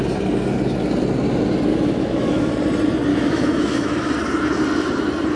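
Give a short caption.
Low-flying aircraft passing over.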